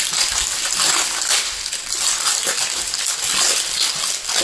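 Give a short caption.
Plastic packaging rustling and crinkling as the underwear is pulled out of its pouches, with scattered sharp crackles.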